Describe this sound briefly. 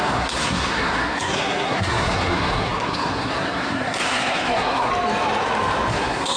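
Badminton being played in a large echoing sports hall: repeated sharp racket strikes on a shuttlecock and short squeaks of shoes on the court mat, over steady background chatter.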